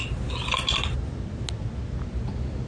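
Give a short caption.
A few faint, scattered clicks and small mouth-like ticks over a low steady hum, with no speech.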